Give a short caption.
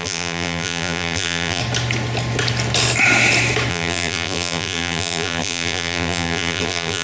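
Irregular small metallic clicks and ticks of a hex (Allen) wrench working the locking screw of a panel-mounted avionics unit, over a steady low hum.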